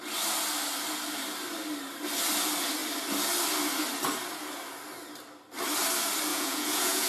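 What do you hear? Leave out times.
VEVOR portable electric hoist/winch motor running steadily, winding in its wire rope to pull a car along.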